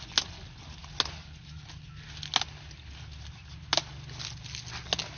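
Crisp snapping of cauliflower leaf stalks as they are broken off a freshly picked head by hand: five sharp cracks at uneven intervals, over a steady low rumble.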